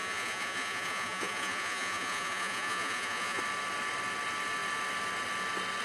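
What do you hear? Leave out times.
A steady mechanical drone with several high, even whining tones that hold unchanged throughout.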